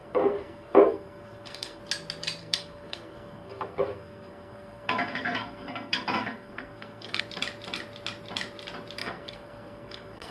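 Two sharp knocks on the steel CNC rail frame, then scattered clattering and a run of light clicks as a bar clamp is handled, set over a linear-rail carriage and ratcheted tight.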